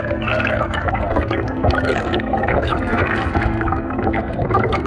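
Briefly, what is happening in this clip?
Air bubbles rushing and gurgling past a camera underwater as it rises toward the surface, with a steady low hum underneath.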